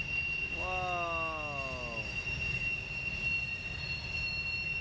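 Freight cars rolling past with a steady high-pitched wheel flange squeal and low rumble, the wheels grinding around the tight curve. About a second in, a brief wail slides down in pitch over a second and a half.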